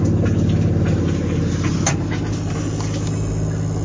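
A small electric motor in the motorhome's water and heating system running with a steady, rapidly pulsing hum, with a sharp click about two seconds in and another near the end.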